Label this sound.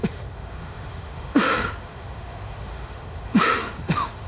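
cough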